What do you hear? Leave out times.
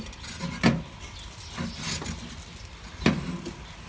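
Stainless steel folding chafing dish stand being handled and set down on a table, giving several knocks and clanks of metal.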